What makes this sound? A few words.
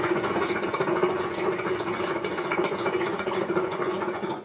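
hookah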